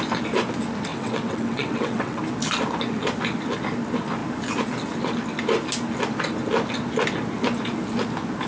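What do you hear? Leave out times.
Close-up eating sounds: crunchy bites and chewing of raw cucumber, a steady stream of irregular crisp clicks and wet mouth sounds.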